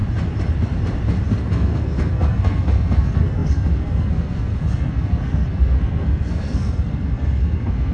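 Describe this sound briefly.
BNSF intermodal freight train's cars rolling past slowly on a curve: a steady low rumble of wheels on rail.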